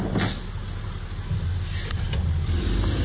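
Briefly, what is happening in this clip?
Rear-loader garbage truck's engine running steadily.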